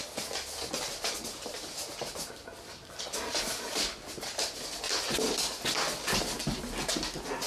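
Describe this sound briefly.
Dogs moving about and sniffing close by, one nuzzling a hand, with irregular clicks and rustles and a few brief soft whines.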